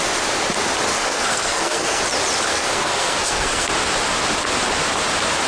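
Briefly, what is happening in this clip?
Steady outdoor rushing noise, like running water or wind in the trees, with a few faint clicks scattered through it.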